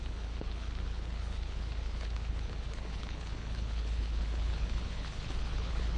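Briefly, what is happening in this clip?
Steady rain hiss on a wet city street over a low traffic rumble, with a few isolated sharp ticks.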